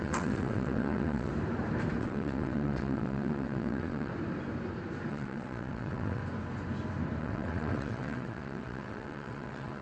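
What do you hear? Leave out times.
Stuttgart Stadtbahn light-rail car running, heard from inside the passenger compartment: a steady hum with wheel-on-rail rumble.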